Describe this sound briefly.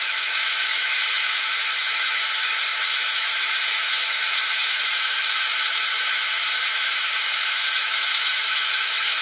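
Homemade aluminium-can alcohol stove burning, its jets of flame giving a steady, high-pitched hiss.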